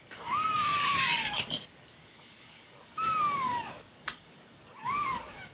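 A cat mewing three times, each call a short, high rise that falls away in pitch.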